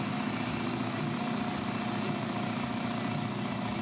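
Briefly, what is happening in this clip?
Scania 142H truck's V8 diesel running flat out under full load as it drags a truck-pulling weight sled, its engine note holding steady and even throughout.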